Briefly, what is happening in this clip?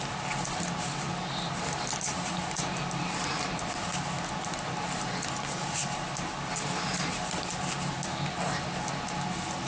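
Metal 4 mm knitting needles clicking faintly and irregularly as stitches are knitted, over a steady low hum.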